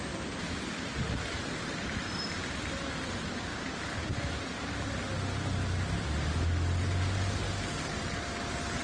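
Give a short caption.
Street traffic.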